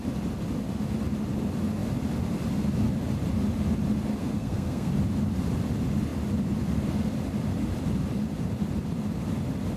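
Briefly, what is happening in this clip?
A passenger boat's engine running steadily as a low drone, with the hiss of water and wind over it.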